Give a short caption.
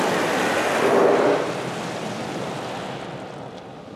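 Car wash water jets spraying and drumming on the car's roof and windows, heard from inside the car.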